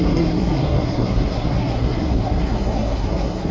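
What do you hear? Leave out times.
MTR East Rail Line electric trains moving along a station platform: a steady rumble of wheels on rail with a faint motor whine that rises slightly at times.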